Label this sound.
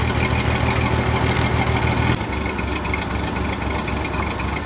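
engine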